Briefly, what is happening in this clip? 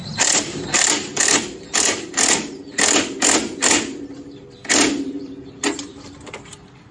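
Wrench tightening the top nut on a new coilover strut's shaft, snugging it down to squeeze the upper mount bushing.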